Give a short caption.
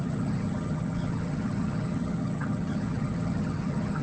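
Steady low droning hum with a faint high-pitched whine above it, unchanging throughout, with a few faint clicks late on.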